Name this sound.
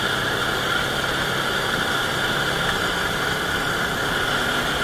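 motorcycle engine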